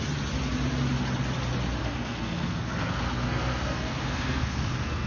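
Steady wind noise rumbling and buffeting across the phone's microphone in the storm's wind, with faint voices in the background.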